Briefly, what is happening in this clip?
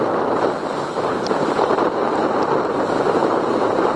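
Steady rush of wind buffeting the microphone, mixed with spray off a kiteboard planing fast over choppy sea.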